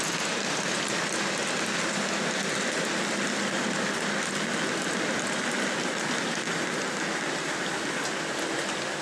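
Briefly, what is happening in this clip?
Model diesel locomotives and their wagons running along OO gauge track: a steady rushing run of motors and wheels on the rails.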